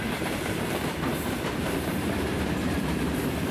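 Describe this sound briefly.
VL11 electric locomotive with a freight train approaching and passing at speed. A steady low hum gives way to the rumble of the train, and the wagons' wheels clickety-clack over the rail joints, the clicks coming thicker as the wagons run by.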